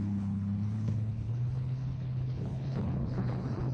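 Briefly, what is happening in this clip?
Jet ski engine running under way on open water, its note mostly steady, dipping briefly and coming back up several times as the throttle is eased off and reopened. Water hiss and splashing go with it and swell at times.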